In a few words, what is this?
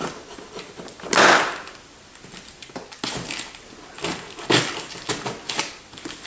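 packing strap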